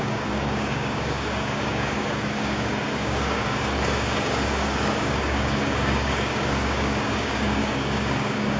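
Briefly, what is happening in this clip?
Steady low engine drone that pulses unevenly, over a constant hum and an even background hiss.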